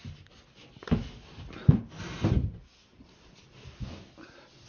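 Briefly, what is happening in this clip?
A drywall sheet being handled and fitted against wall framing: scattered knocks, thumps and scraping.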